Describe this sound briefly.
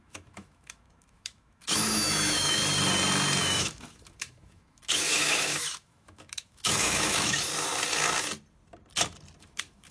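Electric drill boring through the Xiaomi M365 scooter's aluminium deck with a larger bit, enlarging a hole for a wiring grommet.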